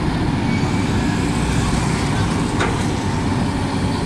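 Komatsu hydraulic excavator's diesel engine running with a steady low rumble while it works, mixed with motorcycles passing on the road. A single sharp click comes about three seconds in.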